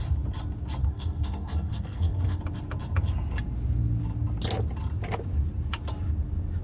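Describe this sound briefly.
Ratchet wrench clicking in irregular runs as a rear brake caliper bolt is turned out.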